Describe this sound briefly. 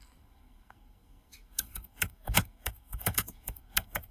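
Typing on a computer keyboard.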